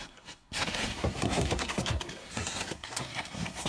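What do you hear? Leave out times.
Irregular knocks, bangs and clatter, with stretches of rustling and scraping between them.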